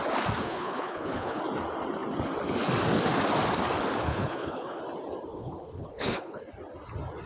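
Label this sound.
ocean waves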